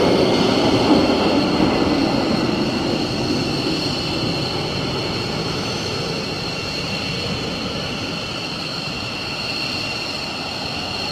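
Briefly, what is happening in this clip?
McDonnell Douglas KC-10 Extender's three General Electric CF6 turbofans at takeoff power as the tanker rolls, lifts off and climbs out.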